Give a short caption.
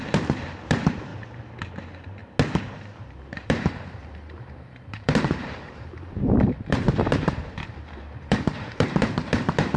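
Aerial fireworks shells bursting.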